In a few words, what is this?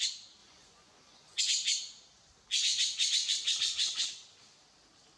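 magpie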